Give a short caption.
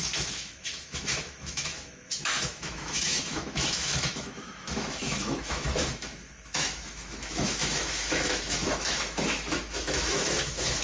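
Cardboard shipping box being opened by hand: irregular scraping, rustling and knocking of the cardboard as its flaps are worked open.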